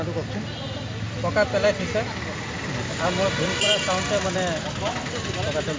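A man talking in a local language, over the steady low hum of a vehicle engine running.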